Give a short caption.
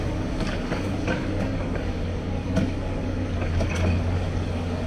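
Hyundai crawler excavator's diesel engine running steadily under load while it digs rubble and swings a full bucket, with scattered metal clanks and knocks as it works.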